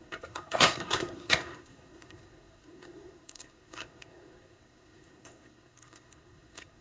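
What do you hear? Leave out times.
Heated glass back cover of a Samsung Galaxy S8+ being pried and peeled off its adhesive with a thin plastic card.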